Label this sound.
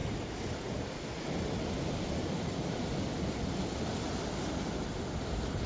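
ocean surf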